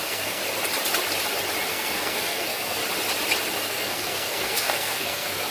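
Steady rush of aerated water bubbling and circulating in a live-crab holding tank, with a low steady hum underneath.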